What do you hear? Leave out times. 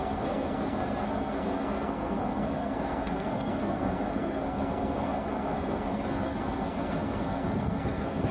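Diesel engines of a 2TE25K 'Peresvet' two-section freight locomotive idling, a steady drone.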